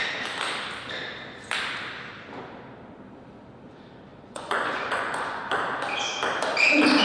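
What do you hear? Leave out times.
Table tennis rallies: the celluloid-type ball clicks sharply off the bats and bounces on the table in quick runs of clicks, with short lulls between points.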